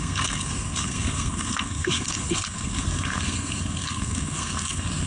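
Bare hands digging and squelching in wet mud, with a few short sharp wet splats and smacks.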